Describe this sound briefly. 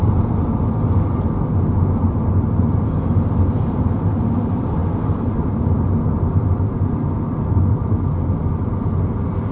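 Car driving through town, heard from inside the cabin: a steady low rumble of engine and tyres on the road.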